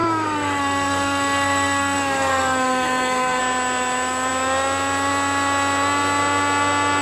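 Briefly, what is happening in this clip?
Model seaplane's motor and propeller heard from on board.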